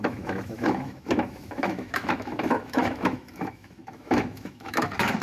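Plastic parts of a washing machine being handled as the cover over its pressure switch is taken off: an irregular run of knocks, clicks and scrapes.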